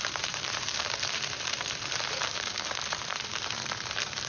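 Shrimp fried rice sizzling in a hot wok: a steady hiss with many small, quick crackles.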